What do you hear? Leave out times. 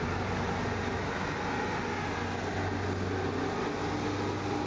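Gastown Steam Clock venting steam with a steady hiss over a faint low hum.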